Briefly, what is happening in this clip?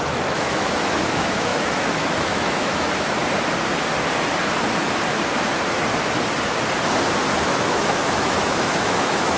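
Fast mountain river rushing over rocks in whitewater, a steady, even roar.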